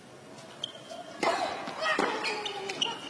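Tennis ball struck back and forth by racket strings during a baseline rally on a hard court: three or four sharp hits about a second apart, with the stadium's low background murmur between them.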